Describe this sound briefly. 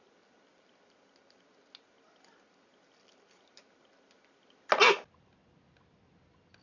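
Scissor blades cutting into a rubbery, liquid-filled squishy ball.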